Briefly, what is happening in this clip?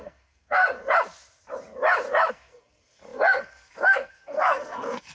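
Young Jagdterrier barking at a wild boar: short, sharp barks in quick runs of two or three, the baying of a terrier being trained on boar.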